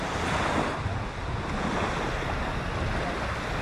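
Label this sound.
waves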